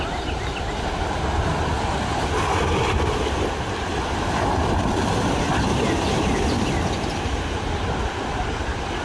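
Small waves washing up on a sandy shore, with wind rumbling on the microphone; the wash swells louder about three seconds in and again about five seconds in.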